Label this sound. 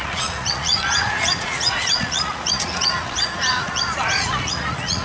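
birds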